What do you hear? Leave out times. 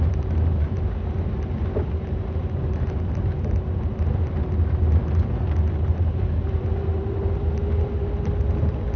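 Inside the cabin of a 1977 Triumph Dolomite 1850 HL cruising: the 1850 cc slant-four engine's low drone and road rumble, with a steady transmission whine held at one pitch.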